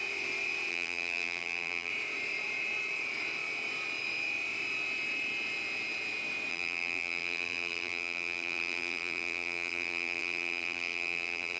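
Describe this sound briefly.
A 2400 mm stretch film machine running steadily: a continuous mechanical hum with a strong, steady high-pitched whine over it.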